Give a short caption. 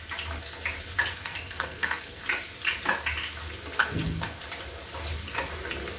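Puris deep-frying in hot oil in a kadhai on a low flame, the oil bubbling and sizzling with many irregular sharp crackles and pops. A steel slotted spoon turns the puris in the oil.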